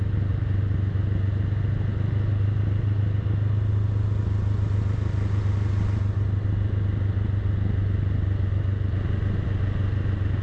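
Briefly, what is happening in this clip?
Honda Rebel 500's parallel-twin engine running steadily as the motorcycle rolls slowly downhill, a constant low drone with no revving.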